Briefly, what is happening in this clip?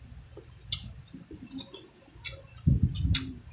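Close-miked eating sounds: irregular wet lip smacks and mouth clicks from chewing squid adobo with rice.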